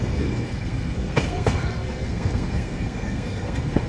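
LTT Coimbatore Express passenger train rolling along the track: a steady low rumble, with two sharp clicks from the wheels about one and a half seconds in.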